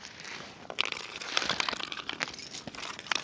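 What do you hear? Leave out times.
A Pembroke Welsh Corgi puppy's claws click and scratch on pond ice in a rapid, crackly patter.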